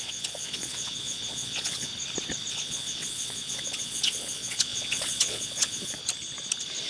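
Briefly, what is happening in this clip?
Steady chorus of crickets and other night insects: a constant high whine with a faster pulsing trill above it, dotted with small clicks.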